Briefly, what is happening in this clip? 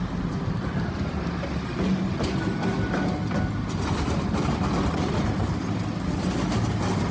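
Road traffic passing close: the engines of a city bus and a car-carrier truck over a steady low hum of idling engines.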